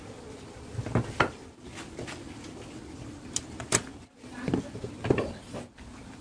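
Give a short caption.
Wooden strips, dark sonokeling rosewood and pale wood, being handled and laid down on a tabletop.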